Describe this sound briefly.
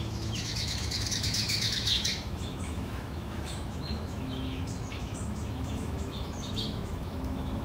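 Small songbirds chirping repeatedly in short high notes.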